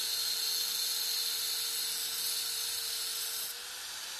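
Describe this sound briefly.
Angle grinder running with a steady motor whine.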